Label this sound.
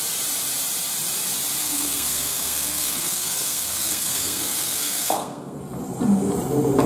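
hiss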